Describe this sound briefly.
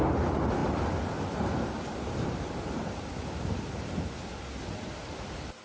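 Thunderstorm: two long rolls of thunder over a steady hiss of heavy rain.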